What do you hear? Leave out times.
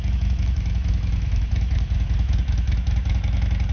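2013 Harley-Davidson Iron 883's air-cooled 883cc V-twin with a D&D aftermarket exhaust, running at idle.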